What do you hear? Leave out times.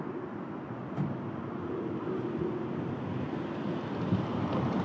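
Vehicles passing: a rushing traffic noise that swells and fades, with wind on the microphone.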